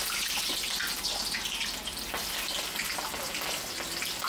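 Chopped onions sizzling and crackling in hot oil in an aluminium pot as they are added and stirred, with a steady hiss and scattered sharp pops.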